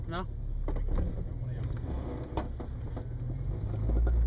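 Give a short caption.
Jeep Cherokee XJ's engine running at low speed with a steady low rumble as the Jeep crawls up a rock ledge, with occasional sharp knocks.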